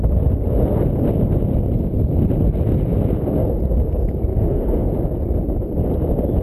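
Wind buffeting the microphone: a loud, steady low rumble with no distinct knocks or splashes standing out.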